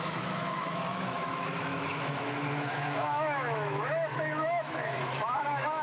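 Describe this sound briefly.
A pack of front-wheel-drive compact race cars running at high revs on a paved oval, the engine note swelling and fading as they pass.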